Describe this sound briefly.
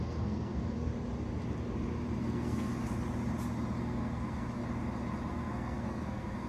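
East Midlands Railway Class 170 Turbostar diesel multiple unit standing at the platform with its underfloor diesel engines running, a steady low hum and rumble.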